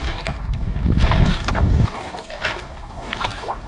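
Kayak paddle strokes: the blades dipping and pulling through the water with drips and small splashes. A low rumble about a second in cuts off sharply near the middle.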